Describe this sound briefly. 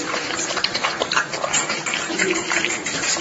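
Alaskan Malamute puppies lapping and chewing mushy food from a plastic dish.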